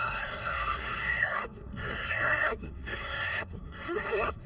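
French bulldog whining in high, drawn-out cries that sound almost like a crying baby: one long wavering cry, then three shorter ones about a second apart.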